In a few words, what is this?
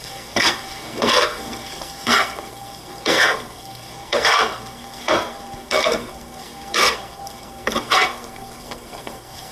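spoon stirring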